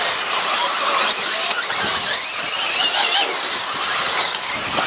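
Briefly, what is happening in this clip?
Radio-controlled 4WD off-road buggies racing: a steady high-pitched whine from their motors, with many short rises and falls in pitch as the cars speed up and slow down.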